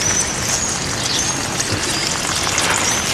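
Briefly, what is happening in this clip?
Water running from a garden hose and pouring into standing water in an irrigation furrow.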